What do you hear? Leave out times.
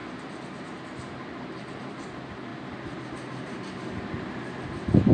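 Steady whir of a fan or air-conditioning unit in a small room.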